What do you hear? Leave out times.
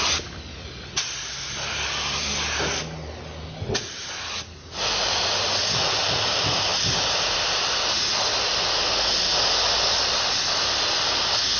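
Iwata spray gun on compressed air spraying urethane sealer: a steady high hiss in passes, cut off briefly by trigger releases several times between passes.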